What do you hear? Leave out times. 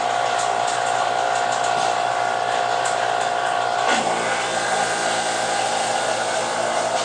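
Hermetic refrigerator compressor running with a steady hum and a clear tone, just switched on after its oil change.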